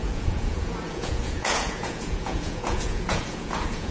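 A child jumping in place in flip-flops on a hard floor: a sharp slap about one and a half seconds in, then rhythmic slaps about three a second.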